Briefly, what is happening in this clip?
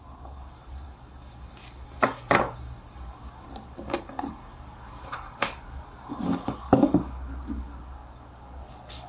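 Handling noise from taking apart a clear plastic fountain pen and uncapping a glass ink bottle: small clicks, taps and knocks of plastic and glass parts against each other and the table.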